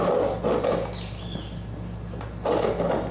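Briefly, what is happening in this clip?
A dog and a young paca scuffling and rubbing against each other on a hard floor, in several short irregular bouts with a few light clicks, over a steady low hum.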